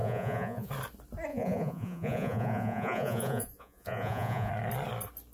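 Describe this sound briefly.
Two dogs growling in play while tugging on a rope toy: long rumbling growls broken by short pauses, with a few short, louder barks.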